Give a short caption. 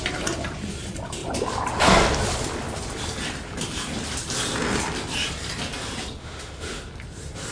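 Water splashing as a person's head is forced into water and pulled back out, in irregular surges.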